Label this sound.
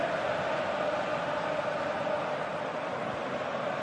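crowd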